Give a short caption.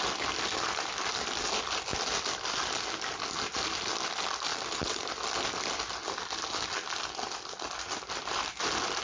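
Brass rifle cartridge cases (.223 and .308) clinking and rattling against each other inside a plastic zip-top bag, with the bag crinkling, as they are worked around by hand to coat them with spray-on case lube. It is a continuous patter of small clinks, with a couple of sharper ones.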